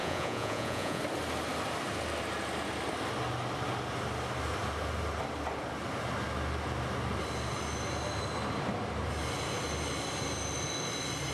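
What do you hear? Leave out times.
E001 series Train Suite Shiki-shima cars rolling past, a steady rumble of wheels on rail with some clickety-clack.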